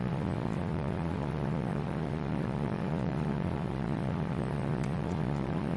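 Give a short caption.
Air compressor running with a steady hum.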